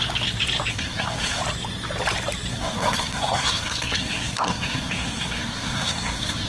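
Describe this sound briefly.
Hands digging and scooping in shallow muddy paddy water: trickling and small splashes with wet squelches of mud.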